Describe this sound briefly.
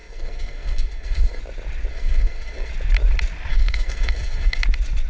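Mountain bike clattering down a rocky trail: irregular sharp knocks and rattles from the frame and wheels striking stones, over a steady low rumble on the GoPro Hero 3+ microphone.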